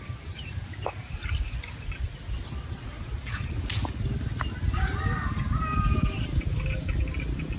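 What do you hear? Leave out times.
A steady high-pitched insect drone runs under low rumbling outdoor noise.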